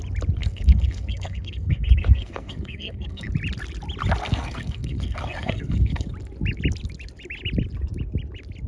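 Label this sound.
duckling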